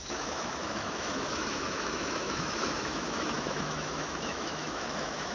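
Steady rushing of a shallow, fast-flowing river over rocks and riffles.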